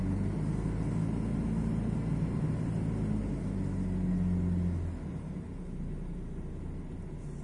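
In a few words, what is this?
bus engine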